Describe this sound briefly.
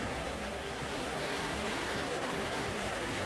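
Sea waves washing ashore: a steady surf hiss that swells and eases gently, with some wind rumble on the microphone.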